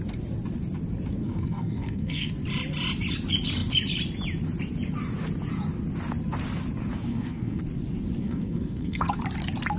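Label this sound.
birds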